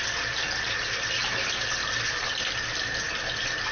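Kitchen tap running steadily into a saucepan of water in a stainless steel sink, the stream splashing over hands peeling hard-boiled eggs.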